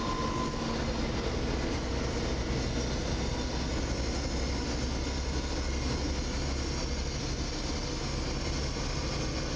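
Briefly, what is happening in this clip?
Volvo B7TL double-decker bus under way, heard from the upper deck: steady engine and road rumble.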